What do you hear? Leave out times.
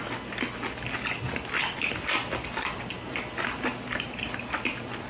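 Close-up chewing and biting of grilled marinated beef short ribs (LA galbi): many short wet clicks and smacks.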